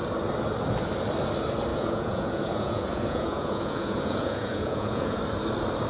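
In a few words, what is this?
gas torch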